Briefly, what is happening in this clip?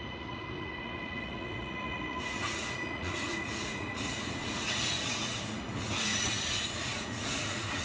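Queensland Rail New Generation Rollingstock electric train passing close by, its wheels squealing and rumbling on the rails.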